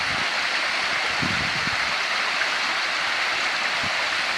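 Small waterfall pouring over a stone ledge into a shallow, rocky stream: a steady rush of falling and splashing water.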